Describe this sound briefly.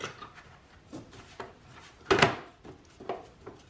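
Plastic air-intake parts and engine cover being handled and pressed into place: a scatter of light plastic clicks, knocks and rubbing.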